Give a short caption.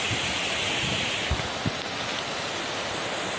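Steady rush of a waterfall and its stream in a rocky gorge.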